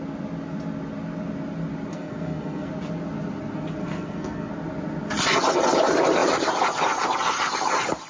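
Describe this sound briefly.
Everlast 82i plasma cutter on a CNC table: a steady hum from the machine.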